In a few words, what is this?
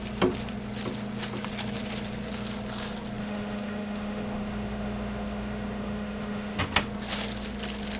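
ice shaver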